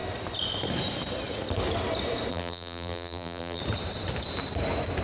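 A handball bouncing and being caught several times on a wooden sports-hall floor, with high-pitched squeaks from sports shoes as players cut across the court.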